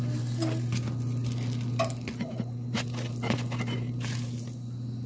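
Irregular clicks and taps of a kitchen utensil stirring in a bowl, over a steady low hum.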